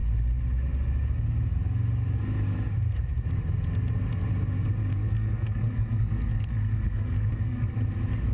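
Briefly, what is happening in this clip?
Dune buggy's 1835 cc air-cooled VW flat-four engine running steadily under load at cruising speed, loud and close.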